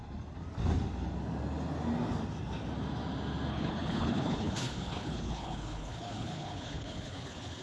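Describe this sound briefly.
McNeilus automated side-loader garbage truck working the street: its diesel engine runs and revs with a wavering whine, air brakes hiss, and there are several sharp knocks, the loudest late on.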